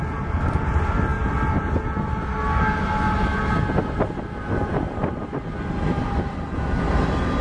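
A CSX freight train passing close by: the lead diesel locomotives rumble past, then boxcars roll by with a clatter of wheels on rail joints. Several steady high tones sound together over the rumble through the first half.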